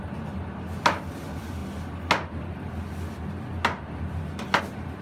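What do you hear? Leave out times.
Large kitchen knife chopping raw chicken pieces on a plastic cutting board.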